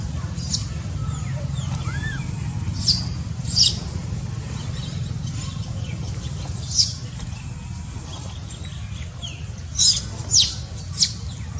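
Short, high chirps that each drop quickly in pitch, a few in the first half and a cluster of five in the last few seconds, over a steady low rumble.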